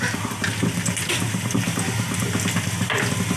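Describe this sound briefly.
An egg frying in hot oil in a wok: a steady crackling sizzle, with a few sharper ticks.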